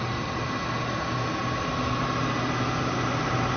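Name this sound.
machining center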